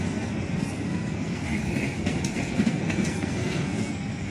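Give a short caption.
Norfolk Southern freight train's cars rolling past close by: a steady rumble of steel wheels on rail with repeated clicks over the rail joints, and faint high wheel squeals at times.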